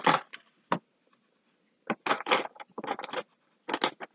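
Yellow wax crayon rubbed back and forth on paper to colour in an area: faint scratchy strokes in short bunches with pauses between.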